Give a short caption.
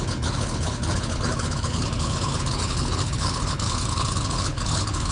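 Steady low rumble with indistinct voices in the background.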